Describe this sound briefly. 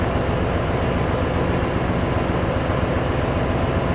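Steady engine-room machinery noise aboard a cargo ship: a loud, even drone with a few steady hum tones, unchanged throughout. The main diesel engine is stopped with its crankcase doors open, so the drone comes from the other running machinery.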